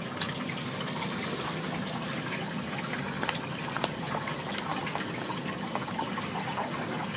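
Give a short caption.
African grey parrot chewing a plastic pen with its beak: small scattered clicks and crackles over a steady background hiss.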